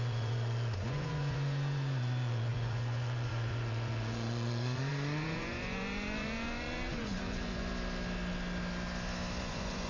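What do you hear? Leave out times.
Triumph Tiger 660's inline three-cylinder engine through its standard exhaust.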